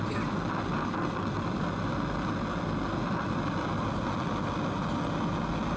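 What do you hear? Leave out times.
Bunsen burner flame running with a steady rushing noise.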